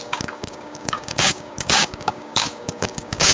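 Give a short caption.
Metal tools and parts clinking and clanking irregularly as bolts and brackets of the secondary air injection plumbing are worked loose on an engine. A faint steady hum runs underneath.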